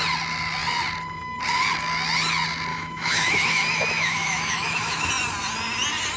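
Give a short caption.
Whine of an Axial SCX24 RC crawler's small electric motor and gears as it drives, the pitch wavering slightly with the throttle.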